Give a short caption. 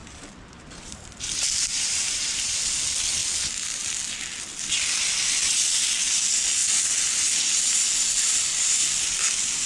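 Food sizzling on a hot cooking stone over a fire.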